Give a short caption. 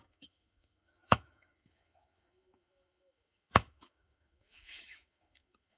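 A hatchet splitting short logs into kindling: about seven sharp wooden chops at irregular intervals, with lighter knocks between them.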